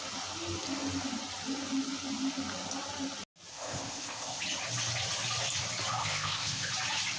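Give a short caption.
Noodle pakoras deep-frying in hot oil in a metal wok: a steady sizzle with scattered crackles and pops.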